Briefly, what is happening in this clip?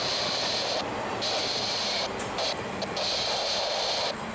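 Intermodal freight train's container-laden cars rolling past: steady wheel-on-rail rumble and clatter with a high ringing band, dipping in level several times as the cars go by.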